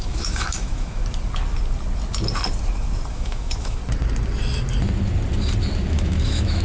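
Scattered small clicks and light taps of metal engine parts being handled as the thermostat housing cover is fitted over the new thermostat on an engine block.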